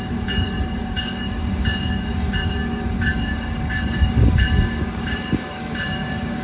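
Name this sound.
train horn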